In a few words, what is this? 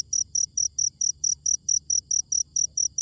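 cricket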